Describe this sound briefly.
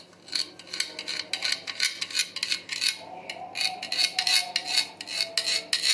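Kitchen knife slicing carrot strips into pieces on a cutting board.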